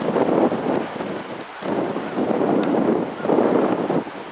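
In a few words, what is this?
wind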